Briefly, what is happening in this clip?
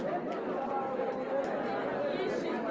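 Many voices talking at once in a large, echoing hall: loud, steady crowd chatter with no single voice standing out for long.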